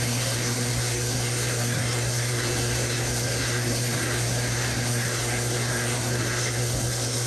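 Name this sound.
hand dryer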